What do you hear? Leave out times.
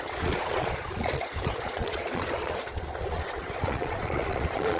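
Water sloshing and splashing as African elephants swim and wade in a waterhole, with wind buffeting the microphone.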